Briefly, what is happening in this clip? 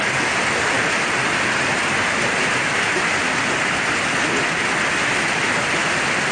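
Pea-sized hail and rain pelting a metal carport roof overhead: a loud, steady, dense patter with no let-up.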